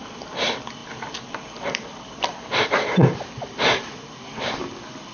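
A toddler's short breathy huffs and small voiced grunts, about six in a row, the loudest a falling grunt about three seconds in.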